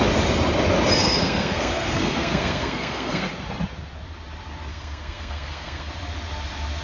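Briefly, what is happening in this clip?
A freight train of empty flat wagons rolls past close by, its wheels clattering over the rail joints steadily, with a few short wheel squeals shortly before it ends.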